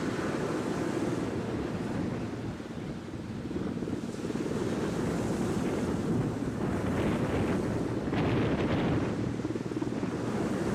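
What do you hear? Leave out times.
Sea surf breaking on a beach, with heavy wind buffeting the microphone; the noise rises and falls in loud swells.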